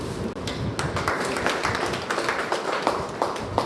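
Scattered hand clapping from a small group, starting about a second in and stopping near the end.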